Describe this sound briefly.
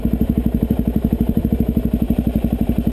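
Suzuki DR-Z400's single-cylinder four-stroke engine running steadily at a constant pace on a dirt trail.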